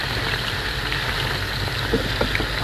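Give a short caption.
Pork mesentery pieces, still half-frozen, sizzling steadily in hot oil in a pan over a low steady hum.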